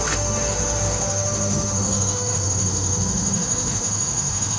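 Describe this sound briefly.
Steady high-pitched trill of insects, unbroken and even.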